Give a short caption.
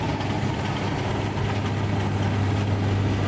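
Tractor diesel engine running steadily while it pulls a New Holland 544 round baler that is baling hay, the baler's machinery running along with it. A low, even hum throughout.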